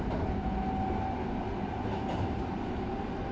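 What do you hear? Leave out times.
Running sound of a Sanyo 5030-series electric train heard inside the car: a steady rumble of wheels on rail with knocks over the rail joints.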